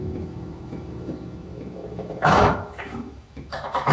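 Speaker connection being swapped at the back of a running Marshall tube amp head. A faint guitar note dies away, then a sudden loud pop comes about two and a half seconds in, followed by a few light clicks near the end.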